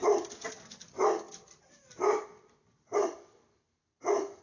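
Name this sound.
dog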